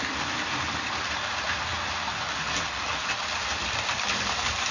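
Model trains running on the layout: a steady whir and hiss of wheels and motors on the track. Faint clicks of wheels over rail joints and points come more often in the second half, as a train passes close by.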